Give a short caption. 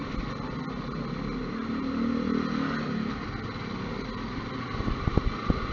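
Motorcycle riding along a narrow concrete road: steady engine and road noise.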